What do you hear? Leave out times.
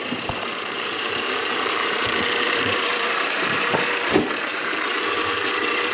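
A motor-driven drain-cleaning machine runs steadily, rattling mechanically, with a few sharp knocks.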